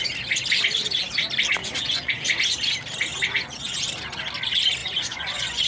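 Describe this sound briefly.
A flock of budgerigars chattering and chirping continuously, many birds at once.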